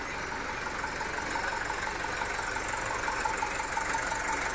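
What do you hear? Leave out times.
Mitsubishi Fuso Canter truck's diesel engine idling steadily, with an even knocking clatter.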